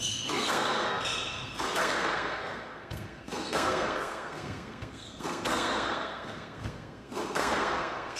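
Squash rally: the ball struck by rackets and smacking into the court walls about once a second, each hit trailing off in hall echo. Several short high-pitched squeaks of players' shoes on the court floor come in between.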